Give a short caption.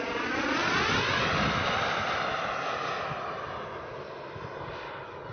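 KingTech K-45G2 kerosene turbine of a Mini Avanti S RC jet in flight, making a jet whine and rush.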